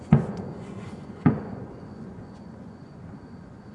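Two fireworks shells bursting about a second apart, each a sharp bang that trails off briefly.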